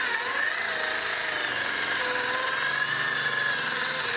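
Cordless DeWalt circular saw cutting through 3/4-inch plywood, its motor whine dipping and rising in pitch as the blade works through the cut. The battery is nearly flat.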